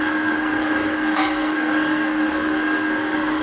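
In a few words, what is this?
machine hum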